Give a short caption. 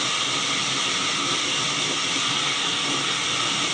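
Belt-driven vertical band saw cutting a slab of jackfruit wood.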